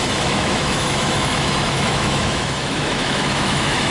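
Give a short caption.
Fire apparatus engines and pumps running steadily.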